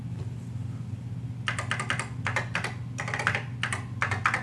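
Typing on an original Apple Macintosh M0110 mechanical keyboard: a quick, irregular run of key clicks starting about one and a half seconds in.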